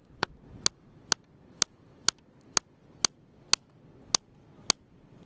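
Hammer tapping on a rock concretion to split it open in search of a fossil crab: about a dozen sharp, evenly paced strikes, roughly two a second.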